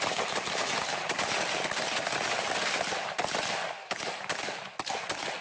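Many assault rifles firing rapidly at once along a firing line, the shots overlapping into a dense, almost continuous rattle that thins slightly near the end.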